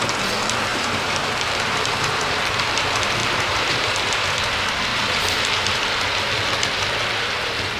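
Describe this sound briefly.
Model trains running on the layout's track: a steady rushing hiss with many light clicks from the wheels over rail joints.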